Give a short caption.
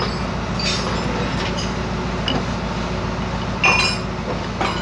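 Scattered light metallic clinks and knocks as a truck propeller shaft's yoke and a new universal joint (cross joint) are handled and fitted together, over steady background noise.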